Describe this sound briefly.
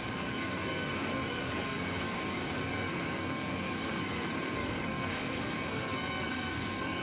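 Electric motor and pump running steadily: a loud, even machinery noise with a constant high whine on top.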